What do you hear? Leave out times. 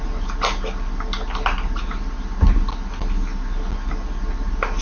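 Small paper sachets of vanilla powder being torn open and handled, crinkling and crackling in short irregular bursts.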